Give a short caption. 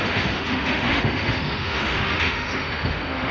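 A train passing close by on the railway track: a steady rumble of wheels on rail, with many sharp clicks and a few short, high wheel squeals.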